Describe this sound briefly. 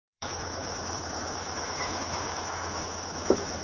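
Silence.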